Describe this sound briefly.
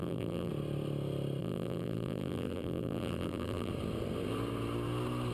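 Yamaha YFZ450 quad's single-cylinder four-stroke engine running hard through the sand, its pitch dropping and climbing back several times as the throttle is eased and opened again.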